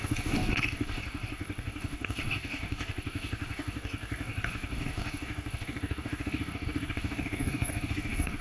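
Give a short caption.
Dirt bike engine running with a fast, even pulse while the bike is ridden over rough ground, with sharp knocks and rattles from the bike.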